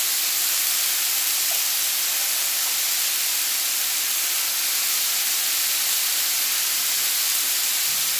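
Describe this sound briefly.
Beef satay skewers sizzling steadily on a hot electric grill plate as margarine is brushed on: an even, unbroken frying hiss.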